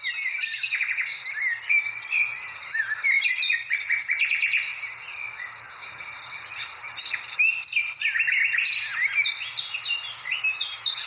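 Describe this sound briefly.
Many birds chirping and trilling in quick overlapping calls over a faint steady hiss of rural outdoor ambience.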